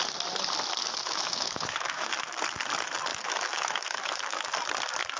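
Crowd of schoolchildren applauding: dense, steady clapping greeting a winner's name just read out.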